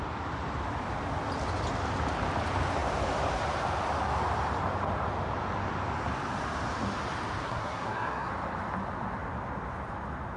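Road traffic driving past: tyre and engine noise swells to a peak about midway and fades again as cars pass, over a steady low rumble.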